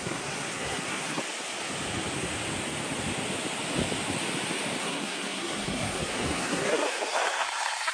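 Ocean surf under heavy wind buffeting on the microphone. About six and a half seconds in, the low rumble drops away suddenly, leaving a thinner hiss with crackling.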